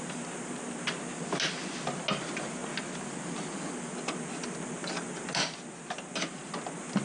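Scattered clicks and knocks of hands working the release tabs and metal drive cage inside an Alienware Aurora R6 desktop case, with two sharper snaps, one about one and a half seconds in and another a little past the middle.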